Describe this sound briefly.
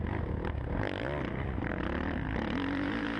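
Motocross dirt bike engine heard from a helmet-mounted camera, revving hard under acceleration, climbing in pitch through the gears and dropping back again and again as the rider rolls on and off the throttle.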